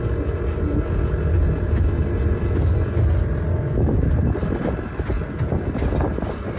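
Ride-on miniature electric train running along its track, heard from inside its cab: a steady low rumble, with a stretch of rattling clicks from about three and a half seconds in.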